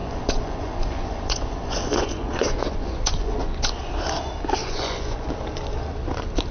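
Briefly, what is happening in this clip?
Close-miked biting and chewing of a flaky chestnut pastry cake (banli bing), a string of sharp, crisp crunches of the crumbly crust at irregular intervals.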